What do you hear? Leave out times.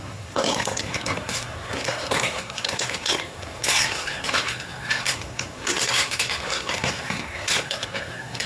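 Irregular metallic clinks and knocks of tools and parts being handled on a stopped diesel engine during repair.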